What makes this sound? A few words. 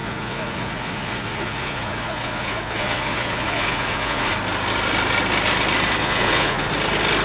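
concrete pump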